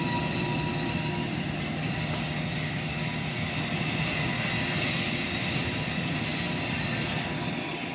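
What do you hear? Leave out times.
Covered hopper cars rolling slowly, their steel wheels squealing in several steady high tones over a low rumble.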